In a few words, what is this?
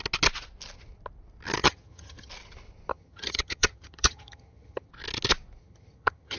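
scraping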